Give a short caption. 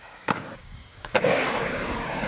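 Skateboard wheels rolling on a concrete bowl in two runs, each beginning with a sharp clack of the board.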